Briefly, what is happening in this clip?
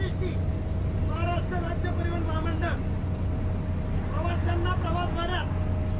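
Bus engine running, heard from inside the passenger cabin: a steady low drone with a constant whine over it. Voices talk over it in short stretches.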